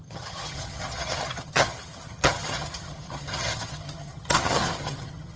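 A long knife chopping into a banana plant's stalk: three sharp chops, the first two close together and the third about two seconds later, with banana leaves rustling between them.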